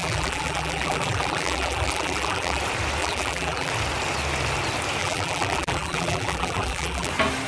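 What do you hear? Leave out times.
Duck simmering in a pot of bubbling liquid, with a steady hiss and sputter.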